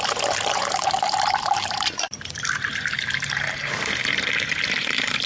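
Hot chai being poured in a steady stream of liquid, breaking off briefly about two seconds in.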